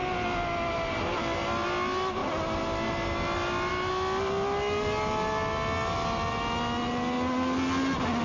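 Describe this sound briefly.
Ferrari 333 SP's V12 engine at racing revs, heard on board.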